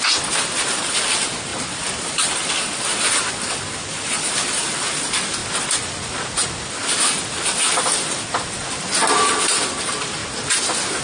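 Pet rats moving about a wire cage: irregular light scratching and clicking as they climb the wire and hammocks. The loudest scrabble comes about nine seconds in.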